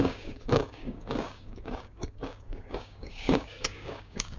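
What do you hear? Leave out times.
Close-miked chewing of a crunchy flaxseed and perilla seed mix.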